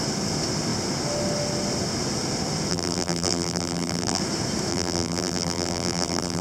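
Steady cabin noise inside a Boeing 787-8 Dreamliner in flight: an even rush of air with the low rumble of the jet engines.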